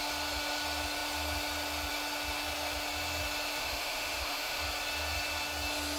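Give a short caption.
Electric blower running steadily: a whoosh of air with a steady motor whine.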